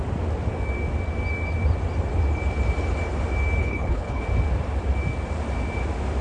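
Container freight train hauled by two TasRail TR class diesel locomotives, passing with a steady low rumble. From about half a second in, a thin, high, steady squeal from the wagons' wheel flanges on the curve comes and goes.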